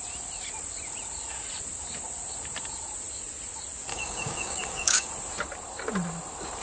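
Bush ambience: a steady high-pitched drone of insects with scattered bird chirps, including a quick run of chirps about four seconds in.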